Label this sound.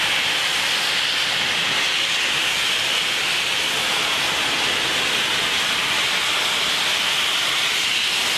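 steam locomotive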